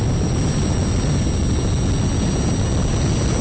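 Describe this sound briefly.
Onboard sound of a Hobby King Wicked Wing flying wing in flight: wind rushing over the camera's microphone with the steady whine of its nose-mounted electric motor and propeller.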